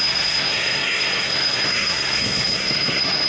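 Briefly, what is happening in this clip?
Mikado Logo 600 electric RC helicopter spooling up on the ground.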